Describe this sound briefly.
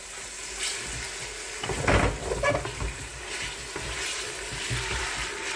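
Raw beef chunks sizzling in hot oil with fried onions in a pressure cooker, as a plastic slotted spatula stirs them, scraping and clicking against the pot.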